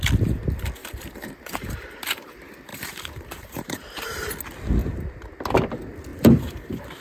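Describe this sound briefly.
Handling noise, rustling and footsteps of someone moving around a car, with a few sharp clicks and knocks from the car's doors and door handles.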